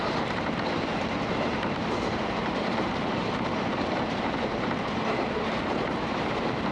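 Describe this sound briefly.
KiHa 31 diesel railcar running along the line, heard from inside the passenger cabin. The steady noise of the wheels on the rails sits over a low, even drone from the diesel engine.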